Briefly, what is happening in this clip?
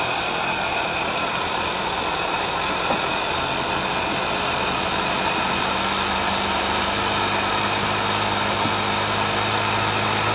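Hand-built miniature single-cylinder steam engine running fast on boiler steam: a steady whir over a hiss. As the engine warms up.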